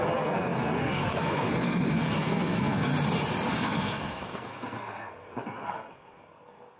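Passenger train's coaches rolling past on the rails, a steady loud rumble that fades away as the train recedes, with a brief knock just before it drops off about six seconds in.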